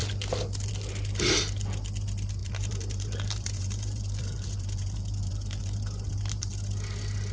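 Baby monkey chewing a cicada: small crunches and crackles as it bites through the insect's hard shell, with a louder rustle about one and a half seconds in, over a steady low hum.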